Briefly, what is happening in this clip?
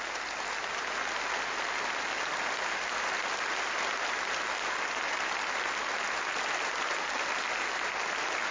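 Audience applauding.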